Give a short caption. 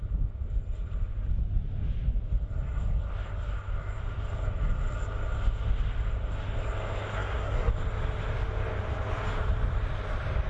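Diesel engine of a TerraGator 3244 six-wheeled self-propelled slurry tanker running steadily while it works the field injecting slurry.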